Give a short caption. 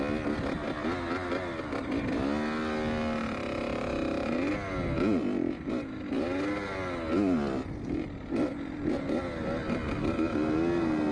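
Dirt bike engine heard from the rider's seat, revving up and down over and over as the bike is ridden.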